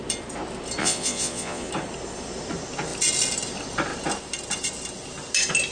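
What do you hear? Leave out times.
Cumin seeds spooned from a glass jar into hot oil in a non-stick frying pan: scattered clinks and taps of a spoon against the jar and pan over a faint sizzle.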